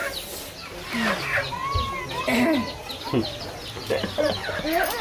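Chickens clucking, a string of short calls through the yard.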